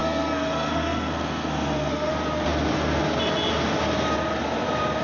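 Snowcat piste groomer running while grooming: a steady low engine rumble with a high, slightly wavering whine over it, and an even rushing hiss.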